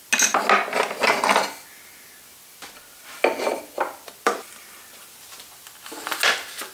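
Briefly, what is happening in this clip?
Metal tools and small objects being handled on a wooden workbench: clinks, knocks and rubbing in about five short bouts.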